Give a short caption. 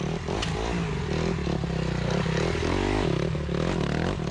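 Enduro motorcycle engine revving up and down as it rides a rough forest trail.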